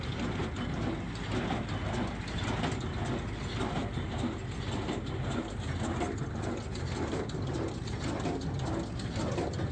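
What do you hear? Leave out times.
Welger AP 730 small square baler running off a tractor's PTO, the tractor engine running steadily under a continuous mechanical clatter from the baler's drive.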